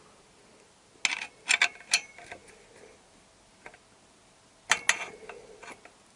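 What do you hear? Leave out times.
Scattered clinks and knocks from handling a plastic oil-drain container under a Honda CBR1000F engine and fitting a ring spanner onto the sump drain bolt.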